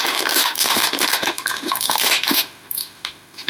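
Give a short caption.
Irregular crinkling and rustling noises in quick, uneven bursts, close and fairly loud.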